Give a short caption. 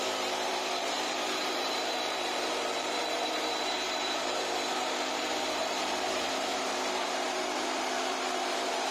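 Makita backpack mist blower's engine running at steady high speed, with the blower's air noise over the engine tone.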